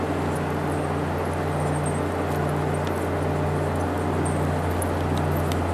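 Motor grader's diesel engine running steadily under load as the machine ploughs through deep snow.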